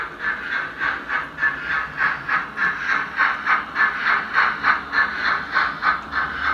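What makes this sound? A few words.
model locomotive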